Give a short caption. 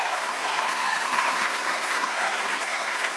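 Theatre audience applauding the cast, a dense, steady clapping.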